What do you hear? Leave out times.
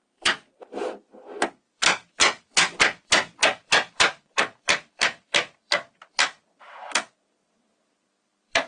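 Small neodymium magnetic balls clicking sharply as they snap together, with soft scraping between the clicks as strips of balls are pushed along the table.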